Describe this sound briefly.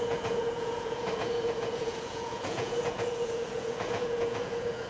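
Electric train running along the tracks, with a steady whine held for most of the time and wheels clicking over rail joints.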